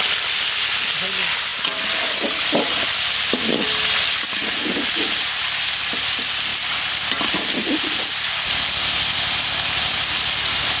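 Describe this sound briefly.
Diced chicken sizzling loudly in hot oil in a large iron karahi, stirred with a perforated metal spatula that now and then clicks and scrapes against the pan.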